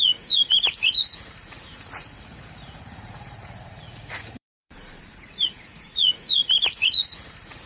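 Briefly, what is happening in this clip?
A quick burst of bird chirps, about half a dozen short high calls in a row, over faint steady background noise.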